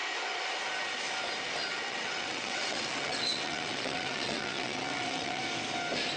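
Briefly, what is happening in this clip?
Japanese level-crossing warning bell ringing with a steady two-tone note as an old electric railcar approaches. After a sudden cut.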